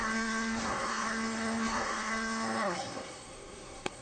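Small electric motor of a USB hamster-wheel toy whirring steadily while a keyboard key is held down, then winding down with a falling pitch near the end.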